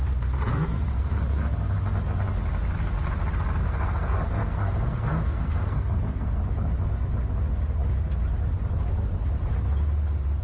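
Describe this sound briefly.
A race car's engine running at low speed, heard close up from its hood.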